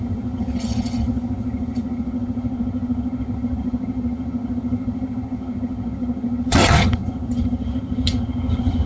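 A Darton Prelude E32 compound bow shooting a light 311-grain arrow about six seconds in: one loud sharp crack of the string at release, with a second hit close behind as the arrow strikes the target. A steady low hum runs underneath.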